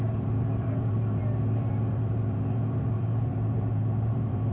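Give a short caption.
Steady engine and airflow noise inside a jet airliner's cabin during the climb after takeoff: a strong low hum under an even rush, with no change in pitch or level.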